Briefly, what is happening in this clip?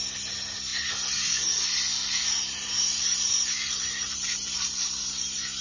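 Compressed air hissing from an air blow gun aimed into the open end of a dirty electric motor, blowing out its windings.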